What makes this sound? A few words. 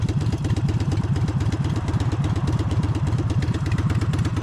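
motorcycle engine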